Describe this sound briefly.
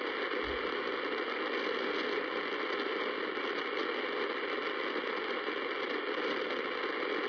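Vido retro portable radio tuned between stations, its speaker giving out a steady hiss of static.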